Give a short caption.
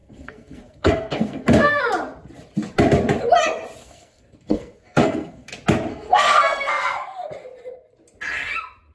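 Partly filled plastic bottles being flipped and knocking down onto a table again and again, with children's excited cries and shrieks between the landings.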